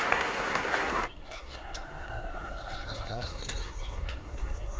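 Applause for about a second, cut off abruptly, then a rooster crowing once: one long held call that drops in pitch at the end. Small birds chirp around it over a low rumble.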